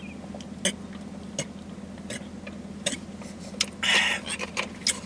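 Drinking from plastic sports-drink bottles: swallows and small sharp clicks about every three-quarters of a second, over a steady low hum. A short breathy exhale comes about four seconds in.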